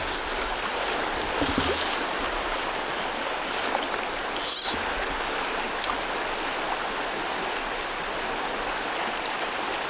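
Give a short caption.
Klamath River rushing over a riffle: a steady wash of flowing water.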